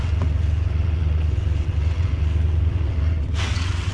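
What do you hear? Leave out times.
A vehicle engine idling steadily throughout.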